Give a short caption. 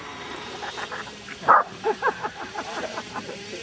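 Dogs barking and yelping in a quick run of short calls that drop in pitch.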